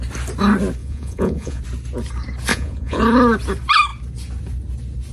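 Small curly-coated dogs play-fighting on a bed, growling in short bouts, with one sharp bark about three and a half seconds in and light scuffling on the bedding between calls.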